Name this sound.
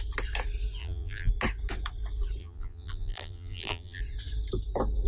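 pop-it toy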